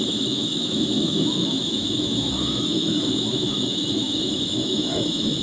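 Tropical forest ambience: a steady, high-pitched drone of insects over a low rumble, with faint scattered calls. It starts with a single sharp knock.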